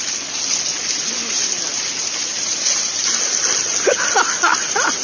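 Water pouring steadily from a pipe spout and splashing onto the rocks and a person bathing beneath it. Short bursts of voice come in during the last two seconds.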